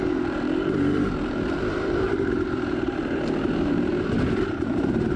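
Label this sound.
dirt bike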